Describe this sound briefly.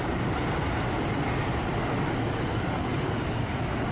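A JR West limited express electric train passes a level crossing at speed.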